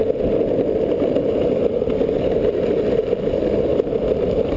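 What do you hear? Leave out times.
Skateboard wheels rolling over asphalt with a steady, loud rumble as a dog tows the rider.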